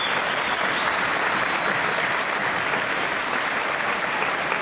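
A crowd of many people applauding steadily.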